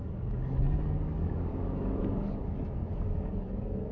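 Chevrolet Camaro ZL1's supercharged 6.2-litre V8, heard from inside the cabin, accelerating; its note rises about a second in and again near the end.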